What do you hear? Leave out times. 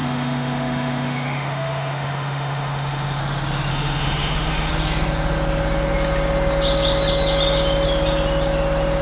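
Fantasy ambience track.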